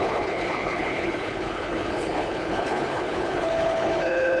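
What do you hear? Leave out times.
Alstom Metropolis C830 metro train running, heard from inside the car: a steady rush and rumble of running noise.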